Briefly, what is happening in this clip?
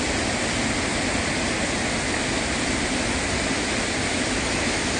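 Mountain stream rushing over rocks, a loud, steady wash of water.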